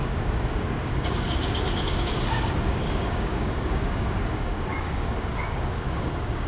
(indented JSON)
{
  "title": "建功地下道, 苗栗市 - The train runs through",
  "date": "2017-03-22 17:07:00",
  "description": "The train runs through, Next to the tracks, Bird sound, Traffic sound\nZoom H2n MS+XY +Spatial audio",
  "latitude": "24.56",
  "longitude": "120.82",
  "altitude": "53",
  "timezone": "Asia/Taipei"
}